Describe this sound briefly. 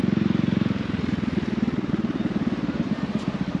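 City street traffic heard while walking: cars and a motor scooter passing a crossing.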